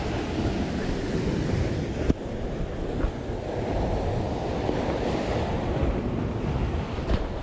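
Sea waves washing against a rocky shore, with wind buffeting the microphone. A single sharp click about two seconds in.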